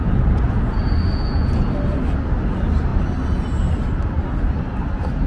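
Outdoor urban background noise: a steady low rumble. A short, high steady tone sounds about a second in.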